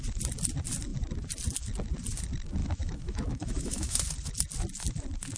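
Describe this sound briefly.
Wind buffeting the microphone in an uneven low rumble, over frequent irregular crunching and crackling of dry crushed brush underfoot.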